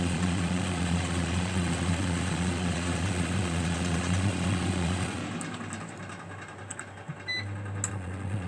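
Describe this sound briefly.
BIYItt AF-25A air fryer running with a steady fan hum.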